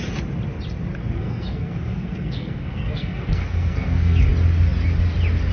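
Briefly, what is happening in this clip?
Birds chirping: many short, quick falling calls scattered throughout.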